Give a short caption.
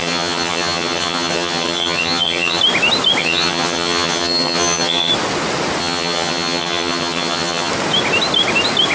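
River water pouring over a low dam's weir into rapids, a steady rush.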